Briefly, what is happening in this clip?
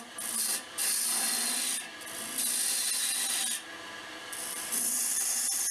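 A turning tool cutting a sycamore blank that spins at high speed on a wood lathe, roughing it to shape: a loud, hissing cut broken by about eight short pauses as the tool comes off the wood.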